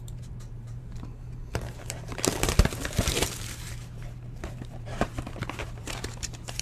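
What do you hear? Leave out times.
Plastic wrapper of a Topps Tier One baseball card pack being torn open and crinkled in the hands, with cards slid and handled. Crackling and sharp clicks come in clusters.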